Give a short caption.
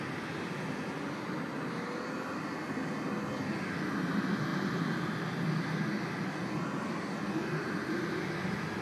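Heat gun running steadily, its fan blowing a continuous rush of hot air.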